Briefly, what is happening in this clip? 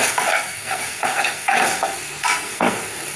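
Steel spoon stirring and scraping in a nonstick kadai as ground spice powder fries with onions and green chillies, over a light sizzle.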